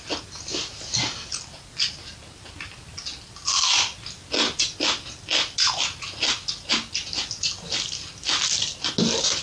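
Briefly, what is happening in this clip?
Close-up eating sounds of rice being eaten by hand: chewing and wet mouth smacks mixed with the soft squish of fingers working starchy rice.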